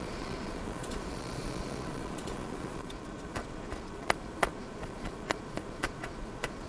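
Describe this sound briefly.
Punch needle threaded with yarn being punched repeatedly through the fabric.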